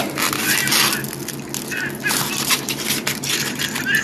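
Plastic wrap crinkling and styrofoam squeaking as a wrapped statue is worked out of its styrofoam packing block, in irregular rustles with a few short squeaks and a louder rustle right at the start.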